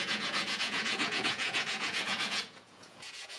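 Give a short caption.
A strip of sandpaper pulled quickly back and forth around a steel vice handle, shoe-shine style, scratching off old paint and rust in a rapid, even rhythm of strokes.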